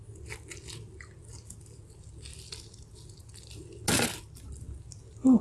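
Crispy KFC fried chicken skin crackling as it is pulled and torn off by hand: scattered small crackles, then one loud crunch about four seconds in.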